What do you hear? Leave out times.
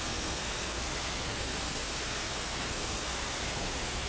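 Steady recording hiss with a low hum underneath, with a few faint short sounds breaking through now and then.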